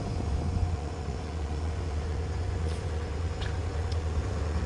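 Sumitomo SH120-A3 excavator's diesel engine running steadily, a low drone with faint steady higher tones over it.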